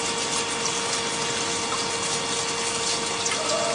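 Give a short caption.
CNC machining centre drilling through a metal plate under flood coolant: the rush of the coolant spray and cutting noise, with a steady whine from the spindle and cutting.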